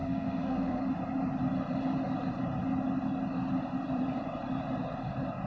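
Container ship's engines running with a steady low drone as the ship sails slowly past close by.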